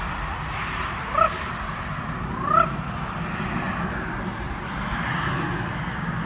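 Two short, rising animal calls about one and a half seconds apart, over a steady low rumble.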